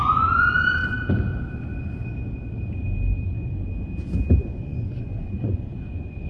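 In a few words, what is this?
siren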